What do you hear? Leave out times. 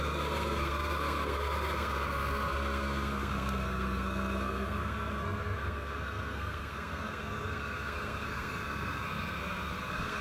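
Kubota M6040SU tractor's diesel engine running steadily under load while it drives a rear rotary tiller through wet soil. It fades slowly as the tractor moves away.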